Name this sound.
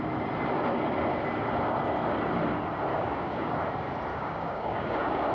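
jet aircraft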